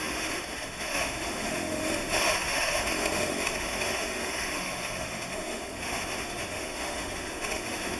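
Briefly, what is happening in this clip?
Honda Dax minibike's small four-stroke single-cylinder engine running while riding, heard from the bike itself. The engine note drops briefly several times and picks back up as the throttle is worked, over a steady rush of wind and road noise.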